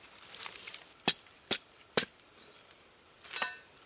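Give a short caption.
A machete chopping into a green branch.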